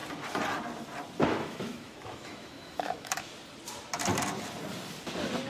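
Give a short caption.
Food-stall kitchen clatter: irregular knocks and clinks of utensils and containers being handled, with brief background voices.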